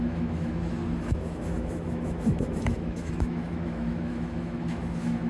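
A steady low hum from machinery in the room, with a few soft knocks: one about a second in, then a quick pair and two more between about two and three seconds in.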